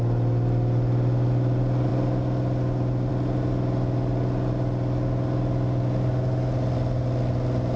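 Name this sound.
aircraft engine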